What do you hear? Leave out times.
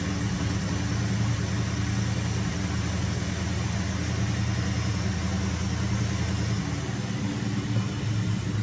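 Carbureted car engine running at a steady idle.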